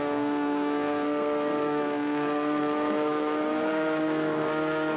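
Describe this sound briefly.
RC plane's motor and propeller whining steadily in flight, heard close up from the onboard camera, with wind rush underneath.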